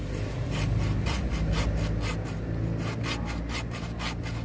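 Small hand saw cutting through a bougainvillea rootstock stem: back-and-forth strokes rasping through the wood, quickening about three seconds in.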